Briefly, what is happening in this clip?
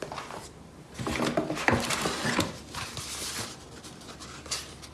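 Paper, card and fabric packaging being handled: rustling and rubbing in a few longer bursts, with scattered sharp taps of card boxes and pages between them.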